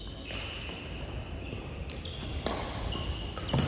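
Badminton doubles rally on a wooden court floor: sharp racket hits on the shuttlecock, short squeaks of shoes on the floor, and thudding footfalls that grow heavier near the end.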